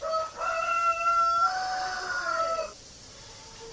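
A rooster crowing once, one call of about two and a half seconds that steps in pitch partway through.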